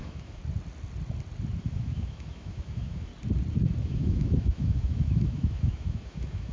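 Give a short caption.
Wind buffeting the microphone outdoors.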